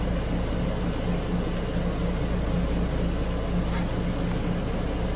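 A steady low hum with a faintly pulsing low tone, like a machine or appliance running in the room.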